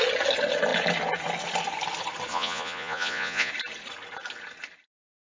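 Coffee being poured into a cup, the pouring sound rising steadily in pitch as the cup fills. It cuts off suddenly about four and a half seconds in.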